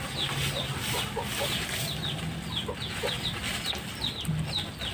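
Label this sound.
chicken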